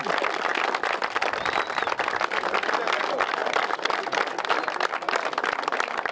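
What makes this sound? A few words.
applause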